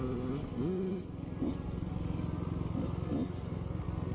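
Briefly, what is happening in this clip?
Kawasaki KX85 two-stroke dirt bike engine being ridden hard, its pitch climbing and falling with the throttle and gear changes.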